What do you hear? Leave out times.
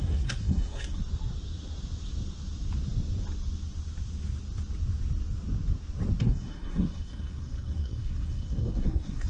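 Wind buffeting the microphone on open water, a steady low rumble that swells and eases.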